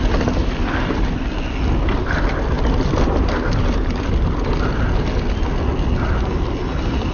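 Wind buffeting the action camera's microphone as a mountain bike runs fast down a dirt trail, with steady tyre roll and scattered small clicks and rattles from the bike over the ground.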